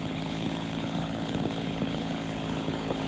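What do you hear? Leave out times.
Ported Homelite Super XL Auto two-stroke chainsaw cutting through a block of firewood, revving up and down at full throttle.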